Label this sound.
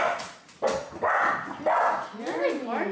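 dog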